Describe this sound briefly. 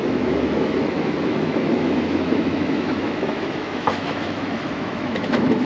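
Hexagonal wooden sutra repository (rokkaku kyōzō) being turned by hand at its push-handle.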